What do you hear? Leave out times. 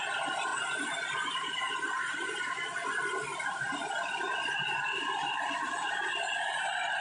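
Natural gas jetting out of a leaking CNG pipeline.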